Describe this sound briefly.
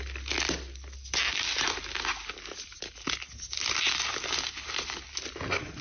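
Blocks of gym chalk coated in cornstarch being squeezed and crushed by hand: irregular dry crunching and crumbling, with the squeaks of packed cornstarch under the fingers.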